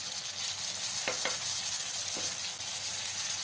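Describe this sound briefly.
Sliced onions and freshly added chopped tomatoes sizzling in oil on a flat iron tawa, a steady hiss, with a few short sharp clicks scattered through it.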